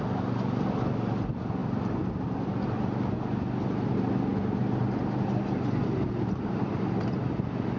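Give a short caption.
Miniature passenger train running, heard from aboard: a steady low rumble of the train moving along the track, with a steady hum underneath.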